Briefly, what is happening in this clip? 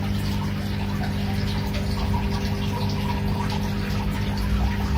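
Aquarium water bubbling and trickling over a steady low electric hum from the tank's equipment.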